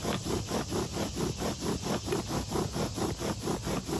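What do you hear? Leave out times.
Bow drill at work: a Virginia pine spindle spun back and forth in a Virginia pine fireboard under a fatwood bearing block, rubbing and scraping in a fast, even rhythm of bow strokes as it grinds out fresh wood dust.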